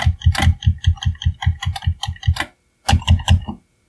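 Commodore 64 keyboard keys being pressed in a quick, even run of clicks lasting about two and a half seconds, followed by a few more key clicks a little after three seconds in.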